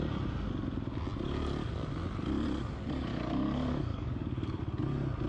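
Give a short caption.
KTM motocross bike's engine being ridden hard on a dirt track, revving up and backing off again and again, its pitch climbing and dropping with the throttle and gear changes.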